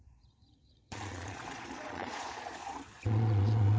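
Water noise starts suddenly about a second in. Then, about three seconds in, the pump motor of a portable pool-cleaning machine switches on and runs with a loud, steady low hum.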